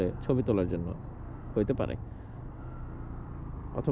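Motorcycle riding along: a steady low noise of engine and wind on the microphone, with a man speaking briefly in the first half.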